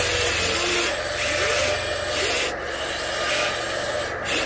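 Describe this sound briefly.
Electric drive motors and gearboxes of a 1/14-scale RC Volvo EC160E excavator running in short start-and-stop bursts as the boom and bucket are worked, a gritty hiss over a steady low hum.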